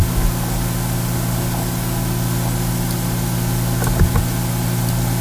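Steady low hum with its overtones, the recording's background noise, broken by a few soft clicks near the start and again about four seconds in.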